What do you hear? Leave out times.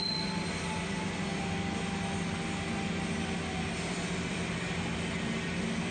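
Steady machine hum from a running CNC lathe cell while a robot arm loads and unloads parts.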